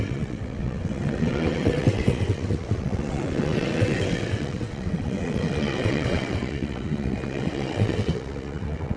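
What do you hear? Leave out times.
GO Transit bilevel passenger coaches rolling past close by.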